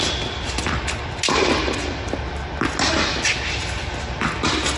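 Tennis rally on an indoor court: a series of racket strikes and ball bounces, about five sharp hits spaced through the few seconds, each ringing briefly in the large hall.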